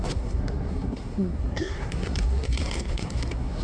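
A small foil sweet wrapper crinkling as it is unwrapped by hand: a quick run of crackles, most of them in the second half.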